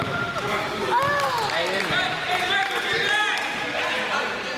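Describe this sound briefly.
A basketball bouncing on a hardwood gym court amid the voices and calls of players and onlookers, in a large echoing hall.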